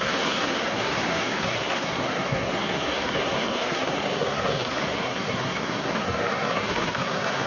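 Motors of outrigger fishing boats running steadily out at sea, mixed with the wash of surf and wind.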